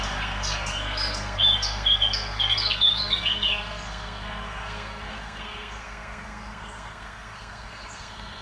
Strzeszyn district, Koszalinska Street - vintage car
Originally wanted to record muffled sounds of a radio playing in a parked car. You can hear a bit a the beginning of the recording. But the traffic was heavy and the person left the car anyway. Kept recording for a minutes. Mainly cars passing by, a few strollers. All of the sudden a vintage car appeared from a forest road - chugging engine and a weird horn. (sony d50)